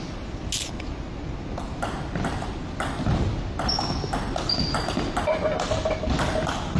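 Table tennis rally: the celluloid ball clicking off bats and table in an irregular series of sharp ticks, with rubber-soled shoes briefly squeaking on the wooden floor a couple of times. Near the end a louder heavy thump stands out.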